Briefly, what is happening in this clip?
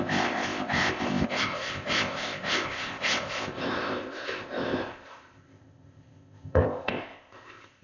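Western hand saw cutting through cherry board in three long runs of quick, rhythmic push-and-pull strokes, with short pauses between runs.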